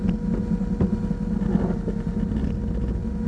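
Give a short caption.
ATV engine running at low revs with a steady low hum.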